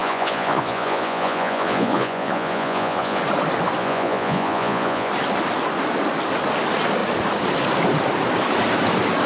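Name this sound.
river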